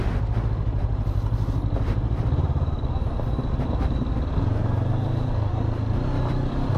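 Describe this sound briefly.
Motorcycle engine running steadily under a constant rush of wind and road noise, with a couple of brief knocks.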